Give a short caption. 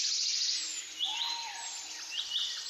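Birds singing: a dense chorus of high chirps and trills that swells and fades.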